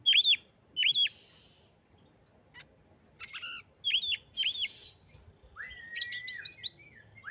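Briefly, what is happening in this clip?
Oriental magpie-robin singing: bursts of quick repeated chirps in varied phrases.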